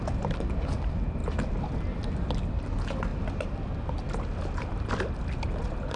Sete, Quai Vauban
Sète, Quai Vauban
Sète, France, 9 July